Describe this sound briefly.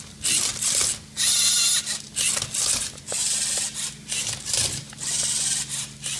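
LEGO Mindstorms Rubik's Cube robot at work.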